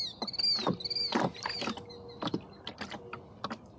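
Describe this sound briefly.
Small waves lapping against a drifting rowboat's hull.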